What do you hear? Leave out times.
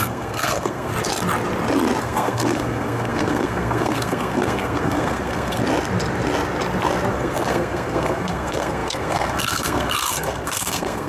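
Close-up crunching and chewing of crispy deep-fried pork chicharon: several clusters of loud crackling bites, with quieter chewing between them.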